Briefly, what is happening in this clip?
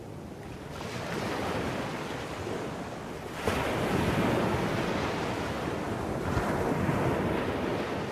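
Ocean surf: waves washing onto a beach in repeated swells.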